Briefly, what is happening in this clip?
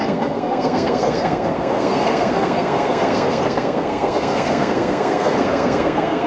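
Seoul Subway Line 2 electric trains passing on elevated track, wheels clicking over the rail joints in a regular rhythm under a steady running noise with a slowly falling whine.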